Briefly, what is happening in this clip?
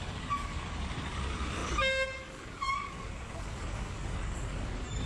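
Vehicle horns honking over steady street noise.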